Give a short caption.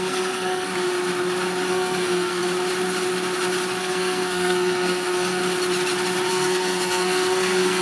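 Claas Jaguar 840 forage harvester chopping maize, with the steady high whine of its cutterhead and blower over the hum of engines, including the John Deere tractor running alongside.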